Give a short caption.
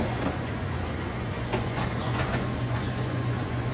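Steady low machine hum with several sharp knocks and rattles as the wire shelves and plastic crates of a stainless-steel commercial refrigerator are handled.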